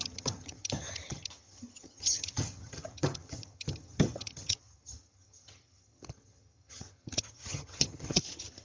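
Footsteps and the knocks and rubbing of a hand-held phone as its carrier walks through the house, in irregular clicks and thumps that pause briefly about five seconds in.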